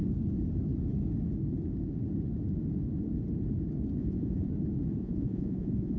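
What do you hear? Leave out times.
Cabin noise inside a Boeing 757-200 moving along the ground: a steady low rumble of the jet engines and airframe, holding an even level without rising in pitch.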